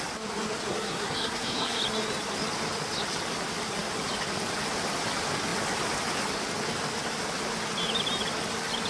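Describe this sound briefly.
Steady rush of a cascading waterfall.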